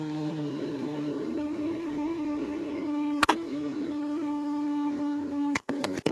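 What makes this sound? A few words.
RC plane motor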